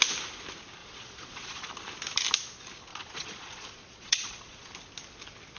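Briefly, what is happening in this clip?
Footsteps crunching through dry leaf litter on a forest path, with irregular sharp snaps and rustles.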